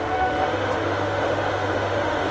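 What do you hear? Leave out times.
Metal lathe running steadily while the tool takes a light 0.1 mm finishing cut on a shaft.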